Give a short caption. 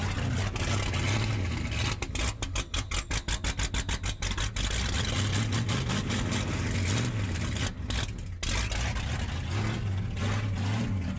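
1976 GMC 3/4-ton's carbureted 454 big-block V8 catching on a cold start and running rough and uneven.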